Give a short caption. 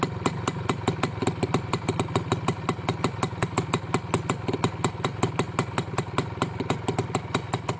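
Honda H100S CDI's small two-stroke single-cylinder engine idling steadily, its exhaust note heard close at the chrome silencer.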